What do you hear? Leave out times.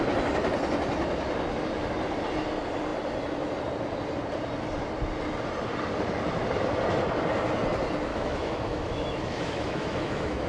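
BNSF intermodal freight train's cars, double-stack container cars and trailer-carrying flatcars, rolling past on the rails: a steady noise of wheels running on track.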